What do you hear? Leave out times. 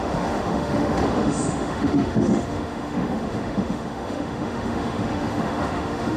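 Ex-JR 205-series electric commuter train running at speed, a steady rumble with clacks of the wheels over rail joints a couple of times.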